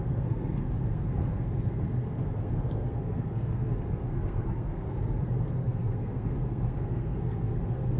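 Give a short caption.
Steady low rumble of a car driving at speed, engine and road noise heard from inside the cabin.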